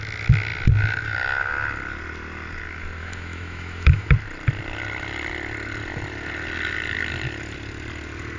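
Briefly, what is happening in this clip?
Snowmobile engine running steadily under way, heard from the rider's own machine.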